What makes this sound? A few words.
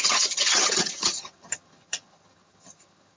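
foil wrapper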